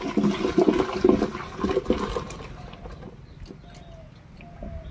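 Hot cooking water and boiled jackfruit and potato pieces poured into a steel colander, splashing and draining. The splashing dies down about three seconds in, leaving a few light clinks.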